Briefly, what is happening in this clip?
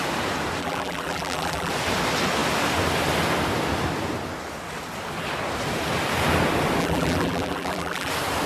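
Sea surf breaking on a beach.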